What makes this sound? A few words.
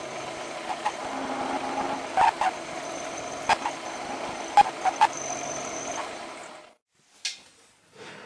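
milling machine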